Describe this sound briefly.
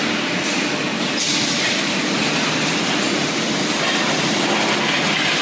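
Steel tubes clanking against each other and the steel transfer tables of an Abbey Etna tube mill's run-out line, over the steady din of the running mill. The clanks come several times.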